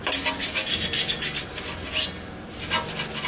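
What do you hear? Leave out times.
Wheel brush scrubbing the spokes of an alloy wheel.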